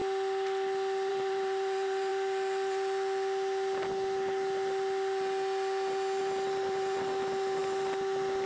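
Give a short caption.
A steady, unchanging hum at one even pitch, with faint scattered rustles and a few light knocks beneath it.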